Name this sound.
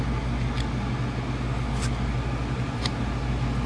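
trading cards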